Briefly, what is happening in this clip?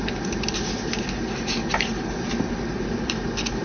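Small screwdriver working the tiny screws of a Hubsan Zino Mini Pro drone battery's plastic shell.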